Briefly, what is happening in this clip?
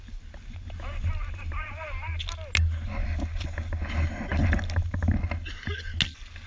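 Gunfire on a live-fire range.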